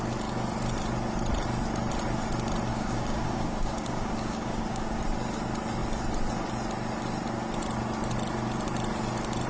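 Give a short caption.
Film projector running.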